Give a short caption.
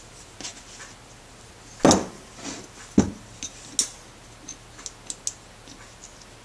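Small clicks and taps of carburetor parts and pliers being handled while the choke and its spring are fitted back into a small motorcycle carburetor.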